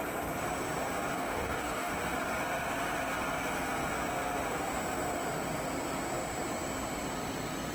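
5-litre lab vacuum emulsifying mixer running: a steady mechanical hum from its homogenizer and agitator motors as the blades turn inside the stainless vessel.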